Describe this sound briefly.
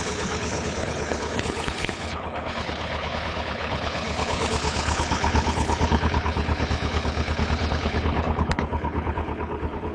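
Kawasaki Ninja 300's parallel-twin engine idling steadily.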